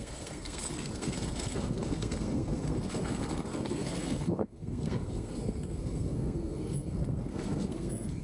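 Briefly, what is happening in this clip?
Mountain bike (Deviate Claymore) riding fast down a muddy, rutted singletrack: steady tyre roar on dirt and wind noise on the camera, with frequent knocks and rattles from the bike over bumps.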